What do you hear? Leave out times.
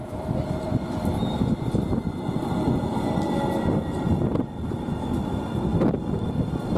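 An RET Alstom Citadis tram running in close alongside the platform: a rumble of wheels on the rails with a steady high electric whine over it and scattered clicks.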